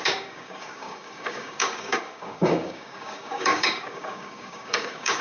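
Homemade cam-and-pushrod valve gear on a small engine's main shaft, turning slowly: the cams strike the spring-returned pushrods that work the spool valves, giving a series of sharp metal clicks, mostly in close pairs.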